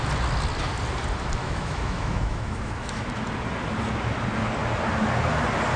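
Steady road traffic noise, a low rumble from cars passing on a nearby road.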